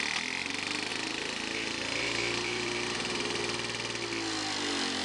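Victa two-stroke lawn mower engine running steadily just after being started, its pitch wavering a little and dipping slightly near the end.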